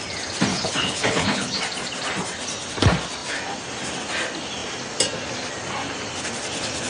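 Small clinks and scraping of kitchen utensils being handled on a worktop, with one dull thump about two and a half seconds in and a sharp click a couple of seconds later.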